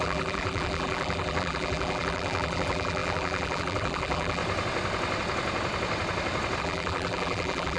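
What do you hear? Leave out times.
Motorcycle engine running at low speed as the bike rolls along in a group of other motorcycles, over a steady rush of road and wind noise.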